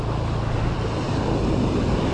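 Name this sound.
ocean waves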